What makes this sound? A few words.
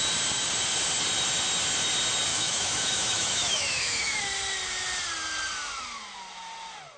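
ducted fan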